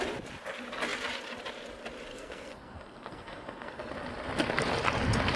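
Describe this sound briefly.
Mountain bikes riding past, knobby tyres crunching over gravel and dirt trail with a light clinking from the bikes, in several passes that swell and fade.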